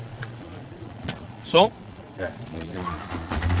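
Motor vehicle engine running close by, a low steady rumble that grows louder near the end. About two seconds in there is one short, loud, rising voice-like call.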